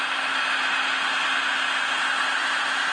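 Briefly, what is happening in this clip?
Electric heat gun running steadily, its fan blowing a constant rush of air with a steady high whine. It is being played over scratches in a ceramic polymer paint coating so that the heat makes them heal.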